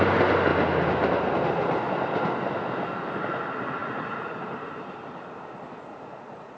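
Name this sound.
train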